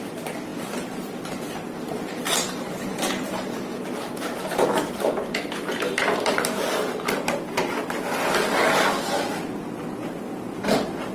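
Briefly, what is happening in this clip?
Hands unboxing a cardboard product box: the cardboard slides and scrapes, with scattered light taps and clicks as the box and a clear plastic tray are handled on a tabletop.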